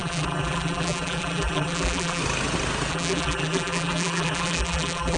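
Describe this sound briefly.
Small petrol engine of a hydraulic weed-brushing machine running steadily at constant speed, while its spinning wire brush scrubs over paving stones and the kerb edge.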